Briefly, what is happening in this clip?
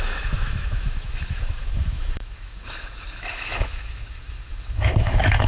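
Water sloshing and splashing against a kayak's hull.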